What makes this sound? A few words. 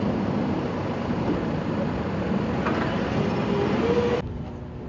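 ambient noise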